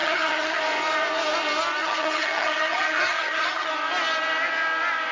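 Racing powerboat engines running at high revs on the course: a steady, loud drone of several overlapping high pitches that waver slightly.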